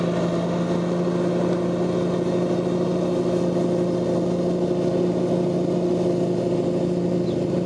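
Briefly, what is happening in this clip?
Case IH ride-on lawn mower's small engine running steadily at constant speed while it mows, a level, unchanging hum.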